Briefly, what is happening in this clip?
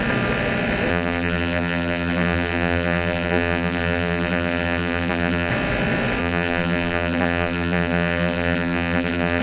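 Steady electrical hum and hiss with many fixed tones, from a microphone that is not working properly.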